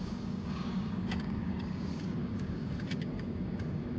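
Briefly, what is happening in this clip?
Car driving, heard from inside the cabin: a steady low rumble of engine and tyres on the road.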